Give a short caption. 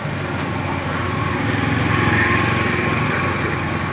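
Traffic noise.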